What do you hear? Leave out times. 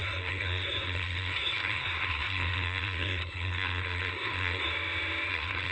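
Open-wheel race car engine at full speed, heard from a camera mounted on the car.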